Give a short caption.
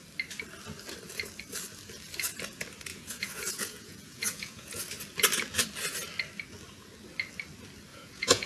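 Fingers clicking and rattling among the jumper wires and chips of a solderless breadboard.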